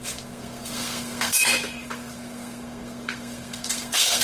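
Metal hand tools clinking on a tiled floor: one ringing metallic clink about one and a half seconds in, a faint click later, and a louder clatter near the end as a pipe cutter is picked up.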